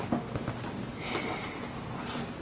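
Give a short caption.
A few faint clicks and light rustles of makeup brushes and containers being picked through and handled, over a steady background hiss.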